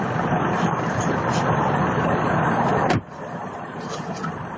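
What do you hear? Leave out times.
Hyundai Getz engine running while the car is inched along on lowered air suspension, its rear tyre pressing a pipe wedged under the wheel-arch lip to roll the arch.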